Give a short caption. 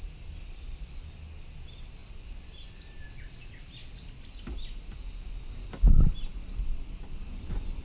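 Steady, high-pitched drone of an insect chorus.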